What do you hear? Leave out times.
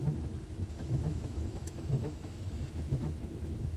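Heavy rain falling over the low, steady rumble of a bus engine running.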